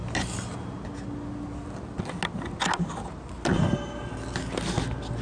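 Camera knocking and rubbing against metal railings: several sharp metallic clicks and taps, the loudest about two-thirds in, followed by a brief metallic ring.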